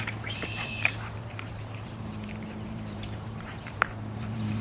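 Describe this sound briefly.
Yellow Labrador puppy playing with a rubber dog bowl.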